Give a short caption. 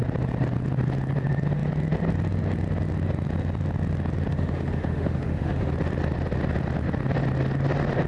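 Motorcycle engine running steadily under way, heard from a camera on the bike, its pitch rising and falling gently with the throttle, over a constant rush of wind and road noise.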